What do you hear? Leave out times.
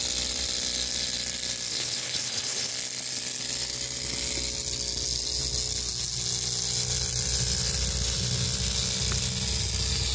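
Miniature Holzapfel live-steam roller running along: a fast, steady buzzing whir from its little steam engine over a constant hiss. The pitch wavers gently up and down as the engine's speed changes.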